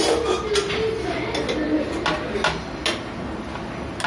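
A steel spoon stirring dosa batter in a small stainless-steel pot, knocking and scraping against the pot's side in scattered, irregular light clicks.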